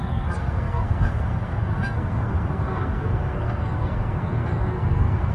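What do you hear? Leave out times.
Outdoor ambience: a steady low rumble with short bird calls scattered through it.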